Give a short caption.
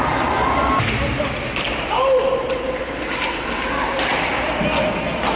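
Ice hockey game in an indoor rink: scattered voices of players and spectators calling out, over sharp clacks of sticks and puck and thuds against the boards.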